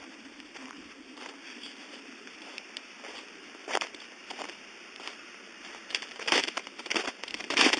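Footsteps crunching through deep snow with an icy crust, a few scattered crunches about halfway through, then louder, quicker ones near the end, picked up by a cell phone's microphone.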